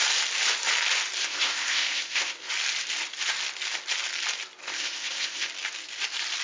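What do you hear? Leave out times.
Aluminium foil crinkling and crumpling as it is folded and pressed tightly around a large bone-in steak. A few faint taps come first.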